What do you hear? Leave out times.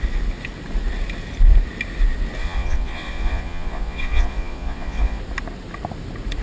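Uneven low rumble of wind on the microphone and footsteps through dry grass.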